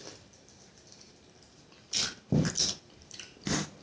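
Wet, squishing eating sounds of rice and chicken curry, in a few short bursts starting about two seconds in.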